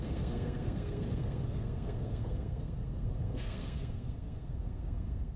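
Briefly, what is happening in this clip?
NJ Transit multilevel commuter train passing at speed, its wheels rumbling steadily on the rails.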